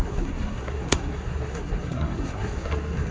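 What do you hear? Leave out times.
Steady low rumble of a vehicle driving.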